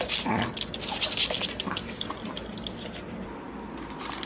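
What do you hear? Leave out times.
Two small dogs taking and eating treats on a hard floor.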